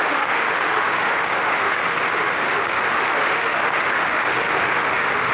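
Sustained applause from an audience and the people on stage, steady dense clapping without a break.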